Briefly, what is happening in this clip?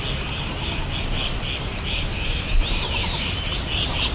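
A chorus of insects chirring without a break: a steady high-pitched buzz with a faster, rapidly pulsing layer just beneath it.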